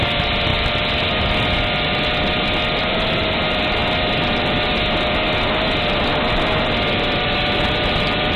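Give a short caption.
Eachine Racer 250 quadcopter's brushless motors and propellers in flight, heard through the onboard camera over an analog video link: a loud, steady whine that wavers slightly in pitch with the throttle, under heavy hiss.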